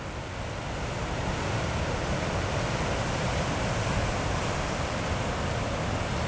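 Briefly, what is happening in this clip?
Pacific Ocean surf crashing on a rocky shore, with foaming water surging and draining among the rocks.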